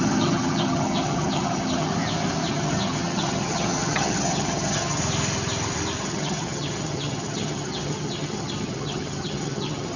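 Outdoor insect chorus: a steady high-pitched drone with a repeating short chirp about three times a second, over low background noise.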